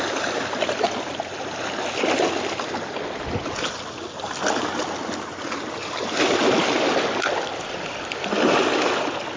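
Small waves lapping and washing at the water's edge, rising and falling a few times, with a single sharp click late on.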